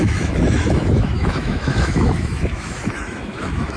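Wind buffeting the microphone: an uneven low rumble that gradually fades.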